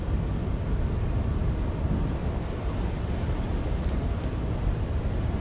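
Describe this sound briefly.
Steady low rumble of wind buffeting the microphone, with surf behind it.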